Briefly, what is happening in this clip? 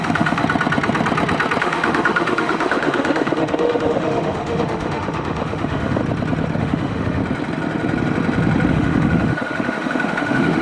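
Single-cylinder diesel engine of a two-wheel walking tractor chugging steadily as it pulls a trailer loaded with sacks of rice.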